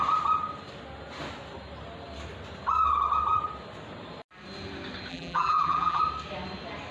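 Caged zebra dove (perkutut) cooing: four coo phrases, each just under a second long, repeated every two to three seconds, in the clear bright voice fanciers call 'kristal'.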